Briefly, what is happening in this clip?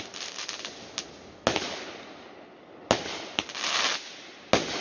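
Aerial fireworks bursting overhead.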